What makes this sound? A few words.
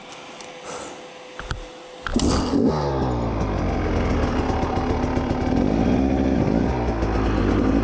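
motorcycle engine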